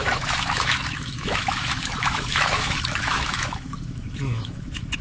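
Shallow muddy water sloshing and splashing irregularly as hands grope and scoop through it to catch fish.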